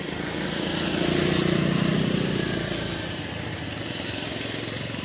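A motor vehicle passing by on the road: its engine grows louder, peaks about two seconds in, then fades away over steady traffic noise.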